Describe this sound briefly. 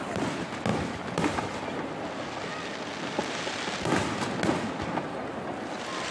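Aerial firework shells bursting.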